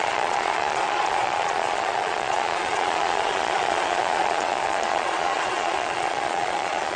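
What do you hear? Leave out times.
Large stadium crowd noise: a steady, dense roar of many voices cheering.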